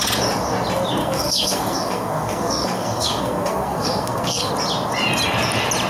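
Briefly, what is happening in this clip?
A flock of house sparrows chirping, a busy, continuous run of short chirps with no pause.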